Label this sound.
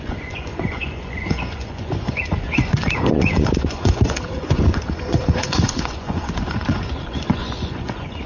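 horse hooves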